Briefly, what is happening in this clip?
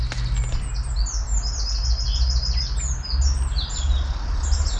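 Small songbirds singing, with many quick repeated high chirps and trills throughout, over a low steady rumble.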